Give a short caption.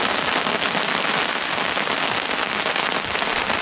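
Rain falling steadily on a camping tarp overhead, a dense, even patter of drops.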